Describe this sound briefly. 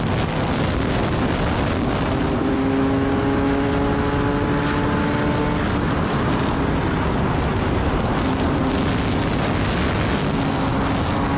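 Kawasaki Ninja ZX-10R's inline-four engine running at road speed, its pitch climbing slowly and dropping back several times, under steady wind rush over the microphone.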